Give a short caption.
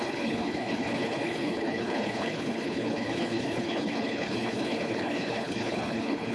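Freight train of coal hopper cars rolling past: a steady rumble and rattle of steel wheels on rail, with a faint high wheel squeal.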